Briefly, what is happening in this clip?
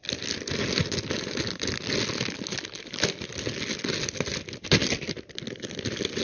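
Thin plastic packaging bag crinkling and rustling as it is handled and opened.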